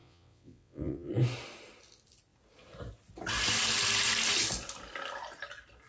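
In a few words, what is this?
water tap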